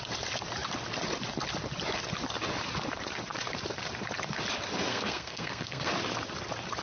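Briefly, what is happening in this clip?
Pigs eating feed pellets off the ground: a dense, steady run of crunching, chewing and smacking clicks, mixed with rustling as their snouts root through the pine straw.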